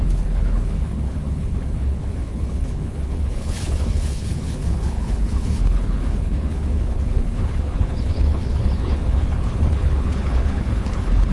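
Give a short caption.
ED9M electric train running along the line, heard from the driver's cab: a steady low rumble of wheels and running gear.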